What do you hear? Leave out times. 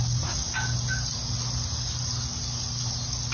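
Sliced bananas in a butter and brown sugar sauce sizzling steadily on a Blackstone flat-top griddle, with a steady low hum underneath and a few faint ticks.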